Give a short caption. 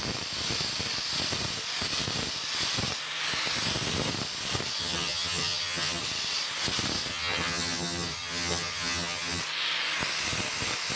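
Angle grinder with a sanding pad running and sanding small cut wooden pieces.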